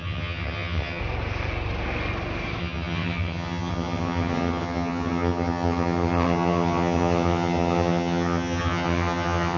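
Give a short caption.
Military aircraft flying low overhead.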